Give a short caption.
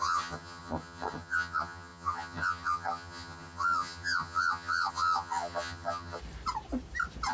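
Nursing puppies squeaking and whimpering.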